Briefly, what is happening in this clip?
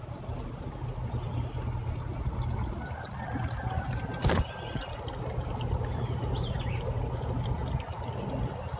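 Storm runoff water trickling and flowing steadily.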